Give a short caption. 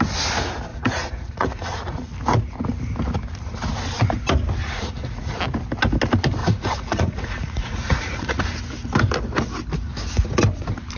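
Plastic interior trim panels being pressed and snapped into place around a car's door opening: irregular clicks, taps and knocks.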